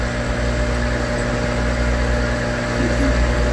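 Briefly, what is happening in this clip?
Steady low hum with a soft hiss from the aquarium's air-driven sponge filters running.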